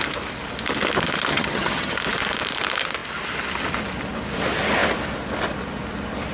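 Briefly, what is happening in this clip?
Wood-chip mulch sliding and crackling as a hand-cranked truck bed unloader drags the load out over a pickup's tailgate, with clumps spilling to the ground in irregular surges.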